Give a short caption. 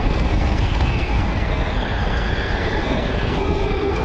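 RC truck driving fast over dry grass and leaves, heard from on board: a steady loud rumble and rattle of the chassis and tyres, with the motor's whine rising and falling as it speeds up and slows.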